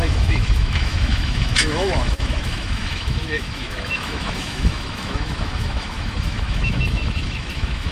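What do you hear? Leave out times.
Steady low rumble on a small fishing boat, with muffled talk at times and a few sharp clicks.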